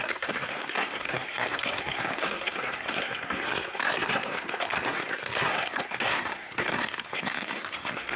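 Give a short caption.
Several people walking on snowshoes over packed snow.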